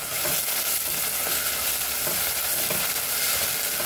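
Chopped onions and whole spices sizzling in hot oil in a stainless steel pot, stirred with a silicone spatula: a steady frying hiss with soft scrapes of the spatula.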